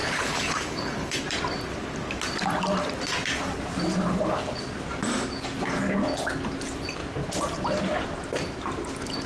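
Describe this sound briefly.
Floodwater sloshing and splashing in a flooded garage.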